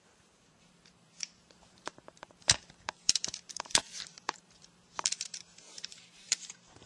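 Hands handling a plastic Transformers toy figure: a run of sharp plastic clicks and crinkly rustles, irregular and starting about a second in.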